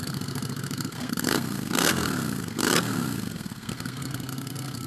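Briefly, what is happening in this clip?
Ducati Scrambler Desert Sled's 803cc V-twin through an Arrow exhaust with the baffle in, idling with about six sharp throttle blips in neutral.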